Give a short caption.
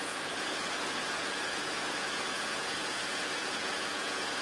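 A John Deere 5320 tractor's three-cylinder diesel engine and the PTO-driven John Deere 270 disc mower running steadily together while cutting grass hay.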